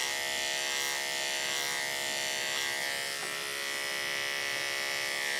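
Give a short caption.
Andis AGC2 two-speed dog grooming clippers fitted with a 10 blade, running with a steady buzz as they trim a Maltipoo's fur around its rear in short strokes.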